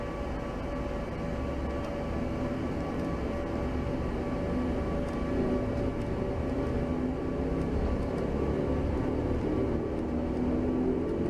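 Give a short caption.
Kuala Lumpur Monorail train running along its elevated guideway, heard from inside the front of the car: a steady running noise with a whine that rises and falls in pitch as the train's speed changes.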